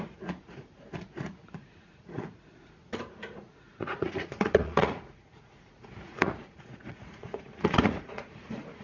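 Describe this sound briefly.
A cardboard parcel being opened: scissors slitting the packing tape, the flaps pulled open, and paper packing rustling, in short irregular bursts and scrapes.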